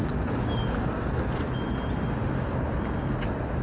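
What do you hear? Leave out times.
Steady low rumble of outdoor traffic and vehicles, with faint, indistinct voices in the background.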